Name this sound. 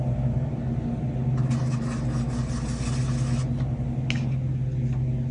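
drawing on paper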